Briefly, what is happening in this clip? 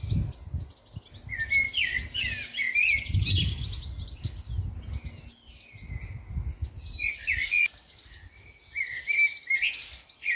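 Garden songbirds singing in short, repeated phrases of chirps, with brief pauses between phrases.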